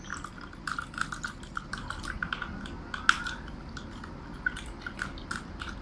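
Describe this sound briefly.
A plastic measuring spoon stirring water and dish soap in a plastic cup, its tip tapping and scraping against the cup's sides in quick, irregular light clicks.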